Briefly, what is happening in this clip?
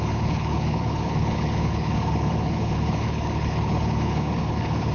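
Light aircraft's engine and propeller droning steadily in level flight, heard from inside the cabin, with a constant pitch throughout.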